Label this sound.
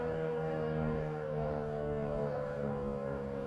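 tornado siren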